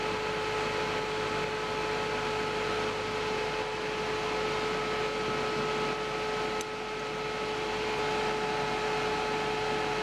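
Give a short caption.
Bench fume extractor fan running steadily: a constant rush of air with a steady whine in a few fixed pitches.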